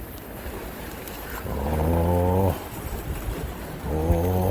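A man's voice making two drawn-out, wordless groans, about two seconds in and again near the end, over steady wind and sea noise.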